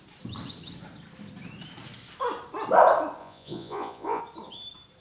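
Small dogs playing, giving a few short yaps and whines, the loudest about three seconds in; birds chirp in the background.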